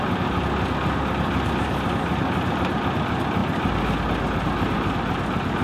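Heavy vehicle engine idling steadily, a constant low rumble with no revving.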